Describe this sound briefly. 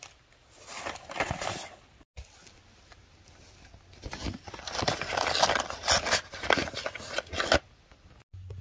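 Paper packaging rustling and crinkling as it is handled and unwrapped, in irregular bursts of varying loudness.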